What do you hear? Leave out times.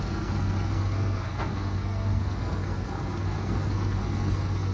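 Shantui DH bulldozer's heavy diesel engine running steadily.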